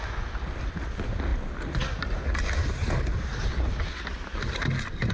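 Ice skates cutting and scraping the ice, with wind buffeting a helmet-mounted GoPro as a hockey player skates hard. The sound starts abruptly just after the beginning, and sharp clicks and knocks of sticks and puck come through it.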